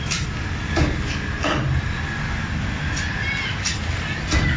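A large knife chopping through a big rohu fish and knocking on a wooden log chopping block: about six sharp knocks in two groups of three, over steady background noise.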